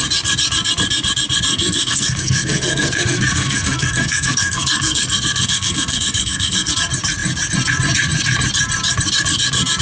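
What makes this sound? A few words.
whetstone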